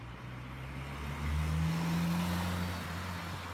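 A car driving past close by on the road. Its engine and tyre noise swells to a peak about halfway through, then fades.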